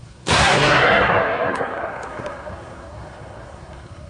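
A single rifle shot from a Winchester Model 71 lever action chambered in .348 Ackley Improved, about half a second in, with the clang of the bullet striking a 5/8-inch steel plate, the sound dying away over about two seconds.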